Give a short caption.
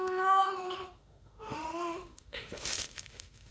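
French bulldog crying in long, steady-pitched wails.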